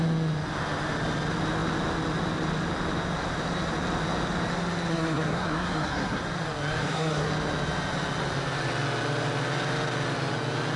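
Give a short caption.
A CX-20 Cheerson quadcopter's brushless motors and propellers whine loudly and steadily, recorded close up from a camera mounted on the drone.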